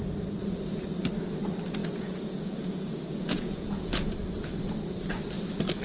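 Steady low buzzing of a giant honeybee swarm, with several sharp clicks or snaps over it, the loudest about three and three and a half seconds in.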